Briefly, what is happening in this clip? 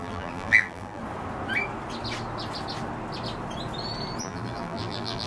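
Cage birds chirping.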